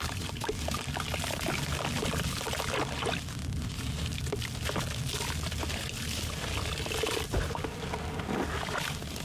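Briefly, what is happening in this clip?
Hands crushing and squeezing a soaked charcoal chunk in a plastic basin of water: irregular wet crackling and squelching as it breaks up, with the gritty slurry pouring and splashing back into the water.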